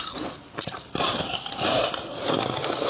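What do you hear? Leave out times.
A person biting and chewing a block of frozen white crushed ice: dense, irregular crunching and crackling as the ice breaks between the teeth.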